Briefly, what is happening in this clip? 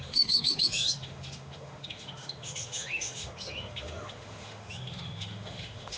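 Small cage birds, Gouldian finches among them, chirping in an aviary: scattered high chirps.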